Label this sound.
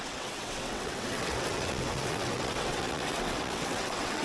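ocean waves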